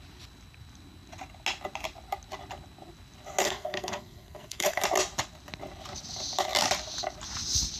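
Handling noise: a scatter of sharp clicks and knocks as the recording camera is set down and the GoPro box is moved about in front of it, loudest about three and a half seconds in and in a quick cluster a second later, with rustling near the end.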